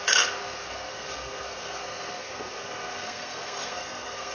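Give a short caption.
Steady hiss and sizzle of beaten eggs cooking in hot oil in a non-stick kadai over a gas burner.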